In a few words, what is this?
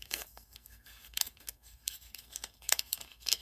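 card wrapper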